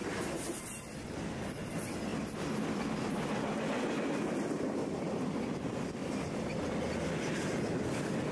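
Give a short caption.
Flatcars of a Conrail intermodal freight train, loaded with highway trailers, rolling past.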